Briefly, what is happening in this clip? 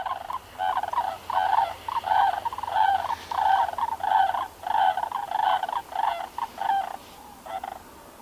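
Greater sandhill cranes calling.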